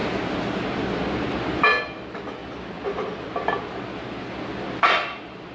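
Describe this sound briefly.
Steel gear rack clanking against the log splitter's steel plates and pinion as it is lowered in.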